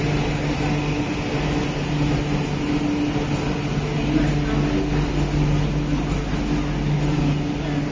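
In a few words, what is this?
metro train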